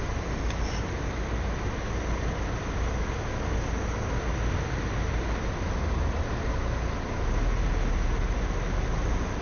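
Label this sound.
road traffic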